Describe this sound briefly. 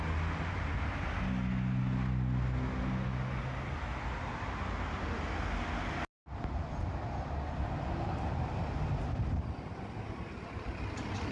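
City buses and road traffic: bus engines running and pulling past amid passing cars.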